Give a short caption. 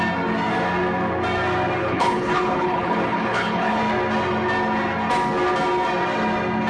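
Large bronze church bell (the Stephanus bell of St. Stephan) swinging and ringing close up in the belfry, struck by its clapper again and again, with a dense, continuous hum of overlapping bell tones between strikes. The recording is muffled by damping on the microphone.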